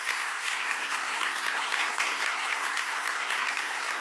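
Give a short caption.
Audience applauding.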